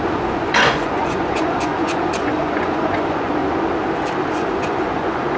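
A knife cutting raw nendran plantain peel into small pieces by hand, making a scatter of light, sharp clicks, with one short, louder scrape about half a second in.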